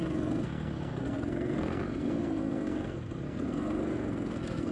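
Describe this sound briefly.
KTM 300 XC two-stroke dirt bike engine being ridden off-road, its pitch rising and falling over and over with the throttle.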